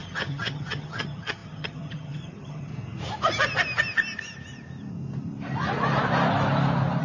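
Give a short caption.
High-pitched snickering giggle in quick chirping pulses, in two spells.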